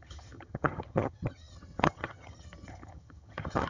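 Knocks and bumps of handling and steps, with a high wavering whine in the middle lasting about a second and a half.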